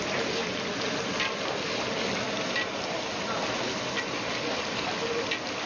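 Curry masala sizzling in hot oil in a large iron kadai: a steady hiss with scattered short pops and spatters.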